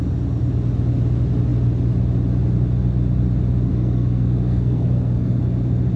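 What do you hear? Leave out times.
Turboprop airliner's engine and propeller drone heard from inside the cabin in flight: a loud, steady low hum with a rushing noise over it, unchanging throughout.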